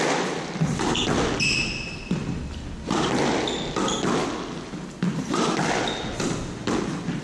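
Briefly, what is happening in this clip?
Squash rally.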